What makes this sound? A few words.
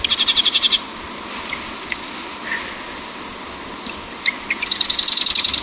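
bird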